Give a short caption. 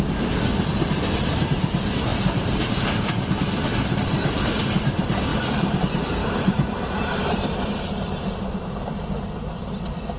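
Freight train hopper wagons rolling past at speed: a loud, steady rumble and rattle of steel wheels on rail with repeated clickety-clack over the joints.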